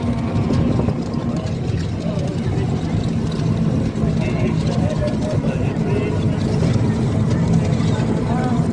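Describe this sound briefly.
A group of voices chanting together without a break, heard from inside a moving electric rickshaw, with street traffic noise around them.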